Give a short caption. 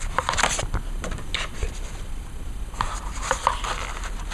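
Paper leaflets, cards and a manual being handled and leafed through in a cardboard box: scattered rustles and sharp clicks.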